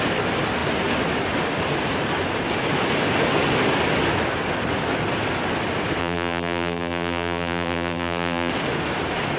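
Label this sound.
rain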